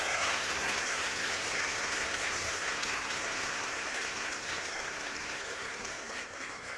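Crowd applauding, a dense patter of many hands clapping that fades gradually.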